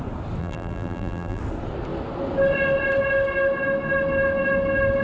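Wind and street noise while riding an e-bike through city traffic. About two seconds in, a steady pitched tone starts and holds unchanged without a break, louder than the ride noise.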